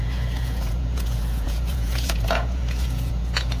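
A few light paper rustles and soft taps as a small paper collage card is handled and laid down on a paper-covered craft table, over a steady low hum.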